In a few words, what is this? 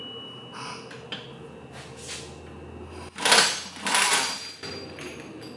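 air wrench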